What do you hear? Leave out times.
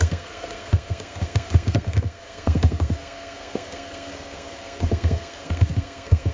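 Keystrokes on a computer keyboard in short, irregular bursts, each key landing with a dull low thump, over a faint steady hum.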